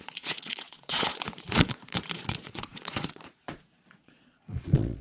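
The wrapper of a 2019 Heritage Minor League baseball card pack being torn open and crinkled by hand: a dense run of crackling for about three and a half seconds, then a short pause and a little more handling near the end.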